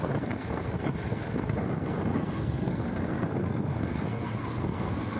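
Motorcycle engine running as the bike rides along, with wind buffeting the microphone. The throttle is being worked by pulling the accelerator cable by hand, because the cable has come out of the twist-grip.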